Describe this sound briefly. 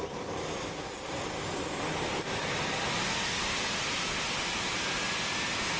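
Small jet engine throttled up from idle.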